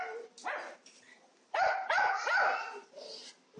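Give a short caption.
Mastiff barking in short, pitched, yowling barks, about six of them, several rising and falling in pitch.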